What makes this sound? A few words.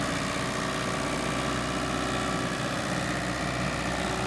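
diesel generator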